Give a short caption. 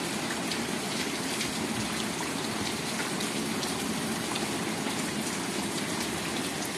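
Steady rain falling on a waterlogged yard.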